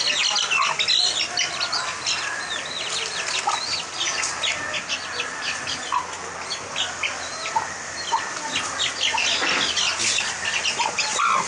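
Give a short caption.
An Aseel hen clucking in short, scattered calls, mixed with the high, quick peeps of a young chick.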